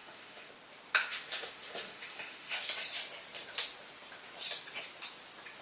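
Animals' claws clicking and scuffing on a laminate wood floor as they move about at play: irregular quick clicks from about a second in, busiest around three to five seconds, dying away after about six seconds.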